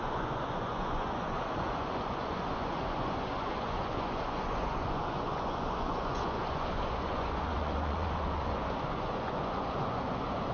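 Steady rush of a small mountain creek tumbling through pocket water, with a brief low rumble about halfway through and again near the end.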